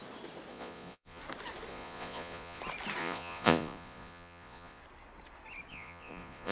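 Birds chirping over outdoor background noise while a minibus drives slowly up. There is a single sharp knock about three and a half seconds in, and the sound grows louder near the end.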